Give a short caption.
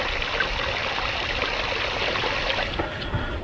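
Thin stream of water pouring from a plastic pipe spout and splashing onto rocks.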